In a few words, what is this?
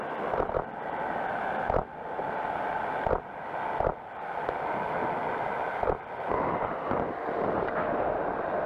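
powered parachute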